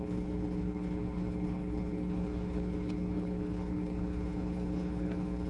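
Steady electrical mains hum on the recording, with two faint ticks, about two and a half and four and a half seconds in.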